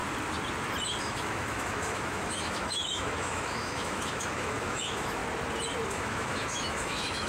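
Small aviary birds, budgerigars among them, giving scattered short, high chirps, the loudest about two and a half seconds in, over a faint steady hiss.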